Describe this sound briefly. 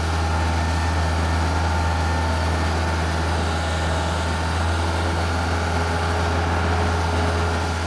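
Skid steer loader's engine running steadily while its angle broom attachment spins, sweeping snow.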